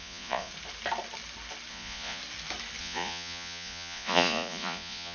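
Gizzards and onions sizzling in oil in an enamel frying pan as grated tomatoes are scraped in from a bowl, with light spatula knocks against bowl and pan and a louder clatter about four seconds in.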